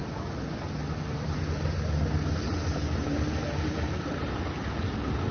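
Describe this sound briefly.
A motor vehicle's engine running close by at low speed.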